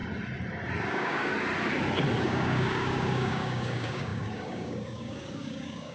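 A motor vehicle passing by: its engine and road noise swell about half a second in, then fade away over the last few seconds.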